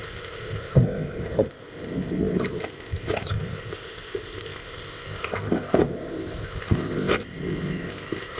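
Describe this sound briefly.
Underwater sound picked up by a camera in its housing: a muffled wash of water with irregular clicks and knocks scattered throughout, over a faint steady hum.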